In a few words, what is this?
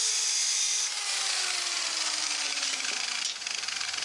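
angle grinder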